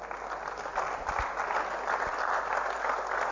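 Audience applauding, a steady patter of many hands clapping that starts suddenly and stays fairly soft.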